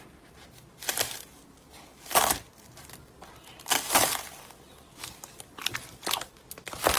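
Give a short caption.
Clear slime being pressed and kneaded into a tub of small foam beads, making irregular crunchy crackles.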